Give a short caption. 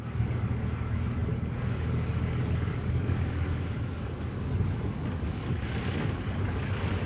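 Steady engine and road rumble of a car heard from inside its cabin as it drives along a mountain road.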